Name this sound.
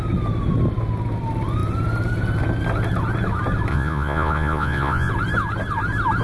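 siren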